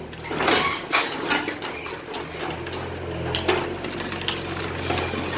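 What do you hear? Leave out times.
Excavator's diesel engine running.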